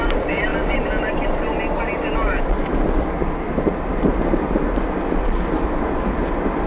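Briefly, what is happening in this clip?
Steady running and road noise of a car on the move. Faint, indistinct voices or chatter come and go a few times.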